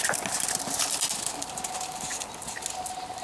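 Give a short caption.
Hoofbeats of a Belgian Warmblood horse being ridden on sand arena footing.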